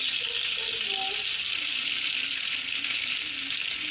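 Butter sizzling steadily as it melts in a small frying pan.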